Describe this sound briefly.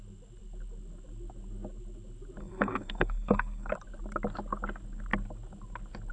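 Muffled underwater noise through a camera's waterproof housing: dense crackling and knocking over a steady low hum and a faint high whine.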